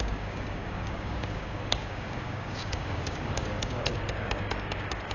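Computer keyboard typing: irregular key clicks that come quicker from about three seconds in, over a steady low hum.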